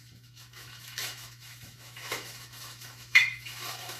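Rustling and light plastic clattering of a new Shark Rocket stick vacuum's parts and packaging being handled during unboxing, with one sharp click about three and a half seconds in.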